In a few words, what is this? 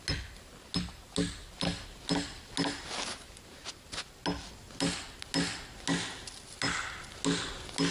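tool strikes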